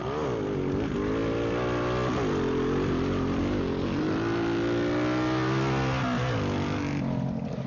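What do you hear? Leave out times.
Small-capacity cubcross race motorcycle engine revving hard, its pitch climbing and falling several times.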